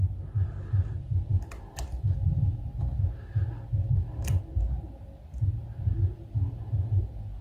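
Metal lock pick working the pin stack of an American Lock 1100 pin-tumbler cylinder under light tension: a few small, sharp clicks as pins are lifted and set, over a soft, rapid low knocking several times a second.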